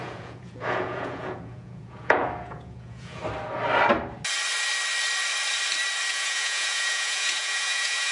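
MDF spoilboard sliding and scraping across the steel table frame of a CNC router in uneven strokes, with one sharp knock about two seconds in. About halfway through, a vacuum starts up suddenly and runs steadily through its hose with a hiss and a faint whine over the dusty bed, then cuts off abruptly shortly before the end.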